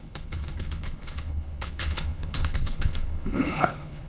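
Typing on a computer keyboard as a single word is entered: a quick run of key clicks lasting about three seconds.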